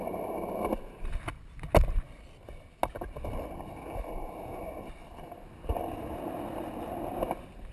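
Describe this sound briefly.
Skateboard wheels rolling on a concrete skatepark surface, the rumble coming and going in stretches, with several sharp knocks from the board.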